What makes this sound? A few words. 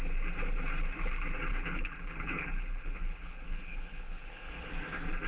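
truck engine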